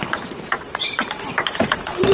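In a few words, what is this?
table tennis ball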